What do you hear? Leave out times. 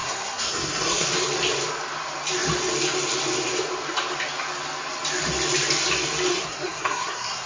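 Tap water running into a bathroom sink, splashing unevenly as a face is washed.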